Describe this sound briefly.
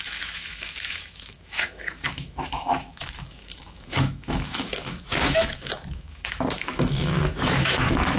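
Hands squeezing, pressing and stretching a thick lump of clay slime.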